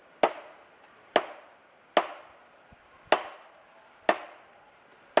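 White-faced capuchin monkey banging a coconut down hard to crack it open: six sharp knocks about a second apart.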